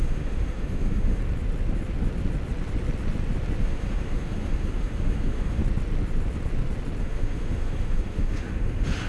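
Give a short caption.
Wind noise from the airflow of a paraglider in flight hitting a selfie-stick camera's microphone: a loud, steady low rumble.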